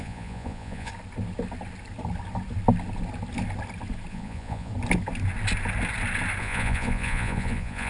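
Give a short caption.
Water rushing and splashing along the hull of a Hobie Tandem Island sailing kayak under way, with irregular slaps of chop and wind on the microphone.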